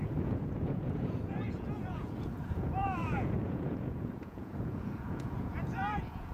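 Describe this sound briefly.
Wind buffeting the microphone in a steady low rumble.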